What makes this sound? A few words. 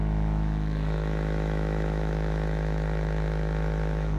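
car subwoofers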